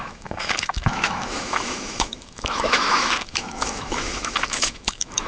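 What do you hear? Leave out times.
A bear chewing and crunching food.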